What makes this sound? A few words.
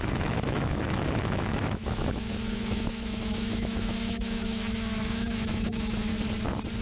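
drone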